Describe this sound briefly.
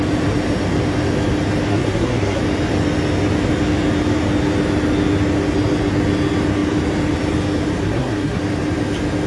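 Z 50000 Francilien electric train standing at the platform with its doors open, its ventilation and auxiliary equipment giving a steady, unbroken hum.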